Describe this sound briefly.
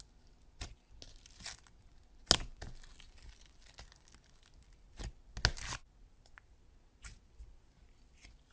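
Hands poking, pressing and folding a thick, soft slime, making many irregular sharp pops and crackles as pockets of air in it burst.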